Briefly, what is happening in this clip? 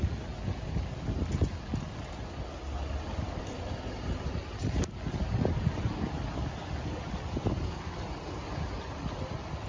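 City street ambience: car traffic on a wet road.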